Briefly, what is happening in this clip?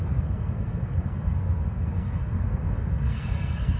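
Train approaching.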